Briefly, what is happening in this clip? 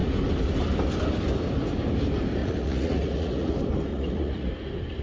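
Long freight train of blue covered wagons rolling past at close range, its wheels clattering over the rail joints.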